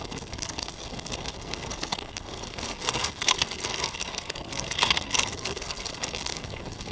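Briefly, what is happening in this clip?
Titus FTM mountain bike ridden fast over a rough dirt trail, heard through a camera mounted on the bike: a steady rumble of tyre and wind noise with frequent knocks and rattles as the bike bounces over bumps.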